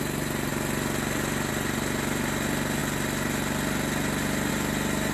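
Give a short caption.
Honda FF500 tiller's single-cylinder four-stroke petrol engine running steadily at a low, even speed.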